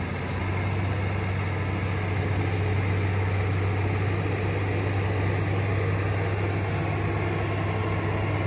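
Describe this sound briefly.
Shantui crawler bulldozer's diesel engine running steadily under load as the blade pushes a pile of sand.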